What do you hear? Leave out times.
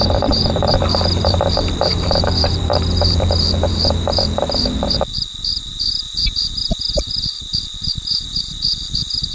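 Crickets chirping at night.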